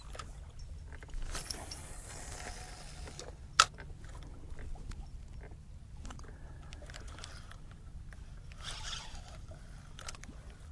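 Water slapping against a small boat's hull over a low, steady wind rumble, with scattered sharp clicks from a spinning reel and rod being handled, the loudest about three and a half seconds in. A few short bird calls come near the end.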